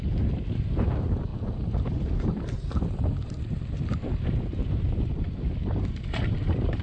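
Wind buffeting the microphone of a camera carried on a mountain bike ride over a dirt trail: a steady low rumble, with scattered short clicks and rattles from the moving bike.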